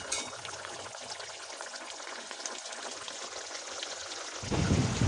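Thick green curry-leaf gravy with fish simmering in a metal kadai: a soft, steady sizzle and crackle of small bubbles bursting. A spatula clicks against the pan a few times at the start, and a louder low rumble comes in near the end.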